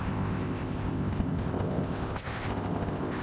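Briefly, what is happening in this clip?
Freefall wind rushing over the camera's microphone during a skydive.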